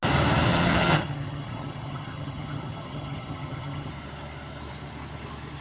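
Ready-mix concrete mixer truck's engine running steadily with a low hum, opening with about a second of loud rushing noise that cuts off abruptly.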